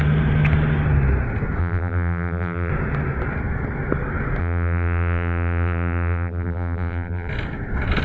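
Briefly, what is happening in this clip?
GAZelle Next route minibus driving along a city street, heard from inside the cabin: engine hum and road rumble.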